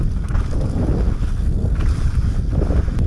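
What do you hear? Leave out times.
Mountain bike descending a rocky trail: tyres crunching over stones and the bike rattling, with many short knocks, under a steady rumble of wind buffeting the helmet camera's microphone.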